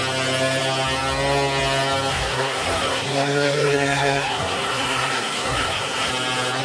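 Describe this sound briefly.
Skil electric random orbital sander running steadily on a plastic scooter fairing, its motor hum wavering in pitch now and then as it works the surface, sanding the old paint down for a repaint.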